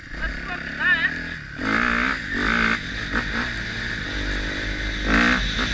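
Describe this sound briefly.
Kawasaki KX250F four-stroke single-cylinder dirt bike engine revving up and down through the throttle while being ridden.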